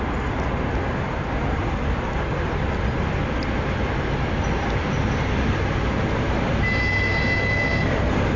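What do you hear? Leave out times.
ChME3 diesel-electric shunting locomotive approaching and passing with a freight train, its diesel engine growing steadily louder as it nears.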